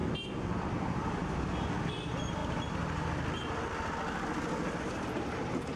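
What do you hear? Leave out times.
Busy street traffic with motorbikes running past close by, and a few brief horn toots.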